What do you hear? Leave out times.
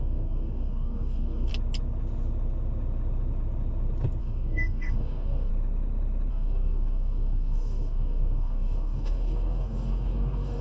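Diesel engine of a rigid lorry heard from inside the cab, running steadily while the lorry creeps along at low speed, with a few faint clicks.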